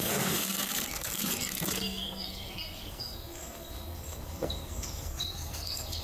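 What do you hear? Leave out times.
Small birds chirping, short high notes repeated in quick runs.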